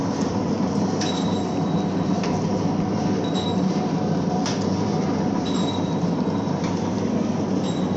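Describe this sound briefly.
Pouch packing machine running with a steady mechanical hum.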